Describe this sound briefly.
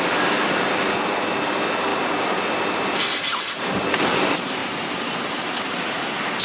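Nilfisk T75 three-phase industrial vacuum cleaner running with a steady rushing noise.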